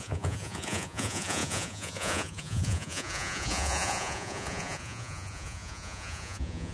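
A plastic bag of chick feed crinkling and rustling as a scoop works in it, then the feed pouring into a plastic tub as a steady rush of grains about three and a half seconds in.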